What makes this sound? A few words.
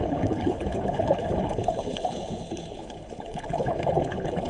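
underwater noise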